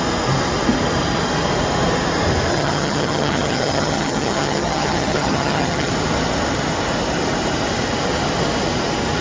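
Steady machine noise with a hiss of air from an automatic die-cutting machine's sheet feeder and its suction system, with no distinct strokes or impacts.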